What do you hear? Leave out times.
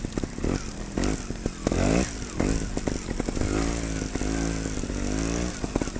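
Trials motorcycle engine heard from on board, running at low revs and rising and falling in pitch as the rider works the throttle down a steep, rutted slope, with scattered knocks from the bike over the bumps.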